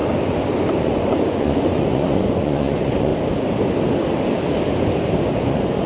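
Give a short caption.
Steady outdoor noise of wind on the action camera's microphone and water over a shallow reef flat.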